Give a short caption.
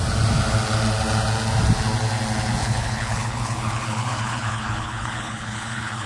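Multirotor agricultural spray drone's propellers humming at a steady pitch, fading gradually as the drone flies away.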